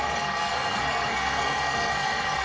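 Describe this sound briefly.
Metal lathe running under power with its gears and leadscrew driving a thread-cutting pass on an M40x1.5 thread: a steady gear whine made of several tones.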